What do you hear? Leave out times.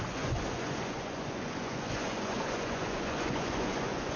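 Whitewater rapids rushing and splashing around a kayak, with water breaking over the bow and scattered brief low thumps.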